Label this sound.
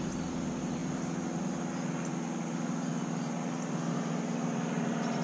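engine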